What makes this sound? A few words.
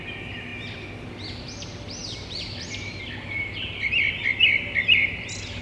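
bird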